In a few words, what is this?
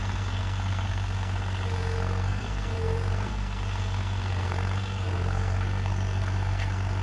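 excavator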